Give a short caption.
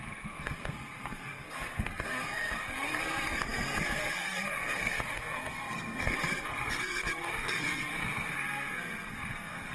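Motocross bike engine revving hard, its pitch rising and falling again and again as the rider opens and closes the throttle and shifts gears around the track, with wind buffeting the microphone.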